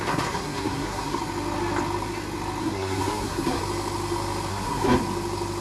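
JCB 3DX backhoe loader's diesel engine running steadily while the backhoe arm moves the loaded bucket, with a single sharp knock about four and a half seconds in.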